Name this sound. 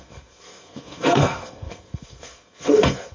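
punching bag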